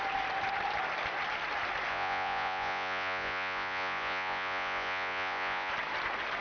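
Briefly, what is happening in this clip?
Large theatre audience applauding steadily at a curtain call, with scattered cheers over the clapping.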